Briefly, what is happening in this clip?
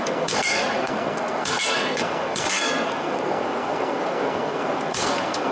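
Taurus TX22 .22 LR pistol firing through a fuel-filter suppressor with standard, non-subsonic ammunition. Twelve suppressed shots, each a sharp crack with a short metallic ring.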